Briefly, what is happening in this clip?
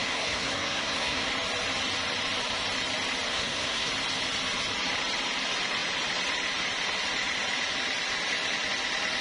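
Band sawmill running steadily as its blade saws lengthwise through a mahogany log, with an even high-pitched tone running through the machine noise.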